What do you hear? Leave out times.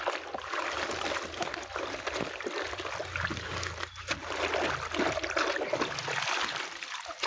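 Water splashing and sloshing in a plastic basin as papaya leaves are washed by hand, plunged and swished through the water and lifted out dripping.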